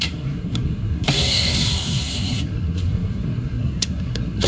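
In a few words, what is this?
electric screwdriver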